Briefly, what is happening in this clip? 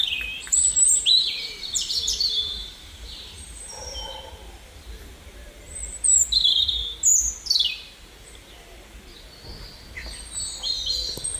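Small birds chirping and calling in quick, high-pitched notes.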